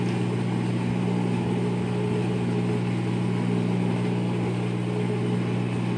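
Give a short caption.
Electric motor of a Singer industrial overlock humming steadily at idle, the machine not stitching.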